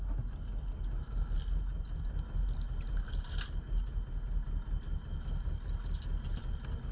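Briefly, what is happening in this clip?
A fishing boat's engine running steadily: a low drone with a fast, even pulse that holds throughout.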